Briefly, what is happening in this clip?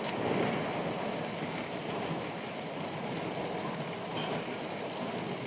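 PATCO Speedline train running at speed, a steady rumble and hiss of wheels on rail heard from inside the front car.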